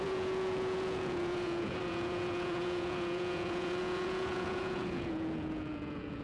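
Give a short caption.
On-board sound of a BMW S1000RR inline-four superbike engine held at high revs.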